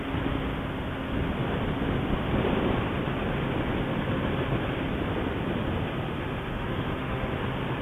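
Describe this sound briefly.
Motorcycle engine heard from on the bike as it accelerates on the open road.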